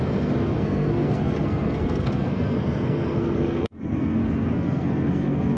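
Steady engine and road noise from a moving vehicle. About four seconds in the sound cuts out suddenly for an instant at an edit, then the same noise resumes.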